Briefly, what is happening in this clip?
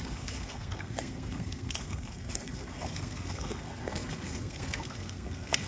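Seawater lapping and trickling over a steady low rumble, with scattered small sharp clicks.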